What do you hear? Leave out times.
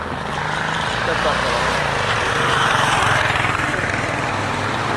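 City street traffic.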